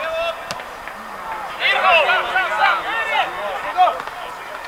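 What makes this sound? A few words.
players' voices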